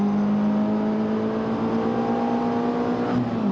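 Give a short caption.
Renault Clio RS 172's four-cylinder engine heard from inside the cabin under hard acceleration.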